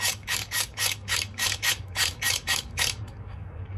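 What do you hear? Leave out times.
Cordless impact driver hammering on a bolt in a scooter's front fork tube.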